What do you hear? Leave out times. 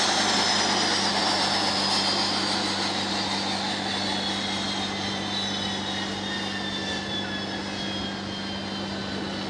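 De Havilland Canada Dash 8-400 (Q400) turboprop engines winding down after shutdown: a high turbine whine falling steadily in pitch and slowly fading, over a steady low hum.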